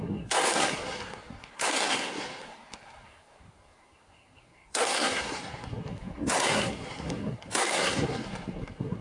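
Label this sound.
pistol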